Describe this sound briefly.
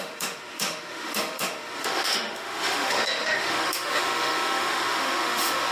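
Ball-peen hammer striking a thin mild-steel strip clamped in a steel bench vise.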